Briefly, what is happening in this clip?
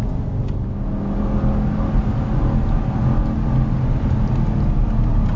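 Porsche Cayenne Turbo's twin-turbo V8 heard from inside the cabin at circuit speed, over heavy road and tyre noise.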